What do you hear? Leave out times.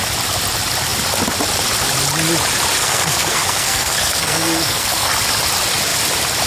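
Shallow floodwater running and trickling over a dirt road, a steady rush of water.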